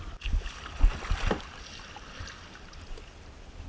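Kayak paddling at sea: paddle blades dipping and splashing, water washing against the hull, with wind rumbling on the microphone. A few sharper splashes and knocks come in the first couple of seconds.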